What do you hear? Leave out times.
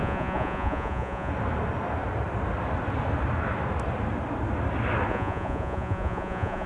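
CFM56 jet engines of a Boeing 737-700 running at high power as the airliner rolls along the runway.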